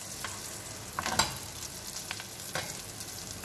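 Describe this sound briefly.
Prawns frying in coconut oil in a steel pan, sizzling steadily.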